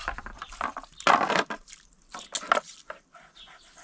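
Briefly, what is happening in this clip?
Dishes being washed by hand: water poured and splashed over plates, with scrubbing and irregular clinks and knocks of plates and spoons.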